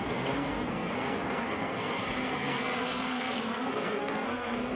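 Rallycross supercars, a VW Polo and a Ford Focus RS with turbocharged 2.0-litre four-cylinder engines, racing past under hard throttle; the engine notes are loud and continuous, their pitch wavering slightly.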